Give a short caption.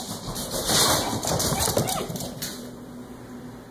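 Cat's and puppy's paws and claws clicking and skittering on a wood floor as they chase each other, in irregular flurries.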